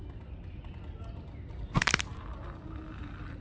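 A shoe landing on an outdoor stair step: a short clatter of a few sharp knocks about one and a half seconds in, over faint outdoor background.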